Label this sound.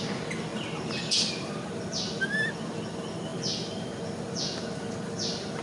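bird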